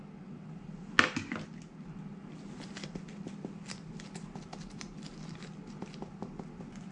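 A stainless steel tray knocks down sharply on the countertop about a second in, then a salt-and-pepper shaker is shaken over a pork roast with a run of light, irregular ticks and rattles, over a steady low hum.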